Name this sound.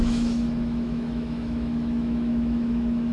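machine hum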